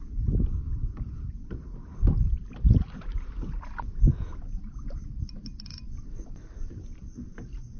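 Handling noise on a plastic kayak: dull bumps and knocks against the hull, several of them in the first half, with a few sharp clicks.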